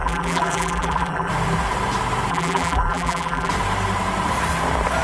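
Pickup truck engine idling steadily, with a few faint metallic clinks as the tyre chains are handled at the wheel.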